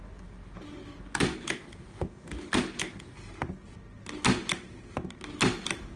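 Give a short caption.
APLUS HW3/16 hand-squeezed framer point driver firing framer points into wood, each shot a sharp snapping double click.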